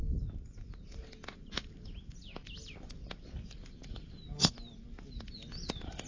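Small birds chirping in short rising and falling whistles, over scattered sharp crackles and pops from a wood fire and pork steaks starting to sizzle on the grill grate. One louder click comes about halfway through.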